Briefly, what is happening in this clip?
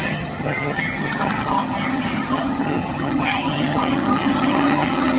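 Several autograss race cars racing on a dirt oval, their engines held at high revs in one loud, steady note.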